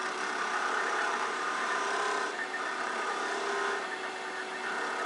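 Wood lathe running with a steady motor hum while a skew chisel takes a light finishing cut on a small spinning piece of wood, a hissing cutting noise that swells and eases a few times.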